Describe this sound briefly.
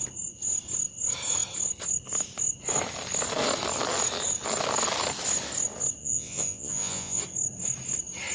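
Crickets chirping, a steady high-pitched pulsing.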